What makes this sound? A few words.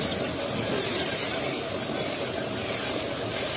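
spray gun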